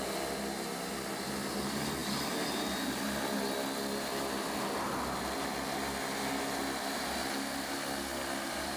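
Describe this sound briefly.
Large agricultural spraying multirotor drone with 75 cm (30-inch) propellers in flight close by: a loud, steady drone of its rotors, the pitch wavering slightly as the motors adjust.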